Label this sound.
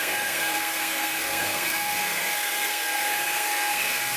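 vacuum cleaner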